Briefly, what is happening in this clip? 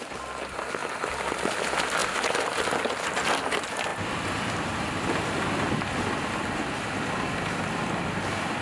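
Jeep Gladiator pickup driving slowly over a rocky gravel trail, its tyres crunching and crackling on the stones.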